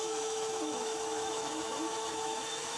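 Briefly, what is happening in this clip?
Proxxon MF70 micro milling machine's high-speed spindle motor whining steadily as a 3 mm two-flute carbide end mill cuts a slot in a metal block.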